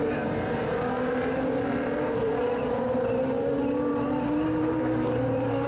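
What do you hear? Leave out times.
Several dwarf race cars running at racing speed on a dirt oval, their motorcycle-derived engines overlapping, with engine notes rising and falling continuously as the cars accelerate out of the turns and pass.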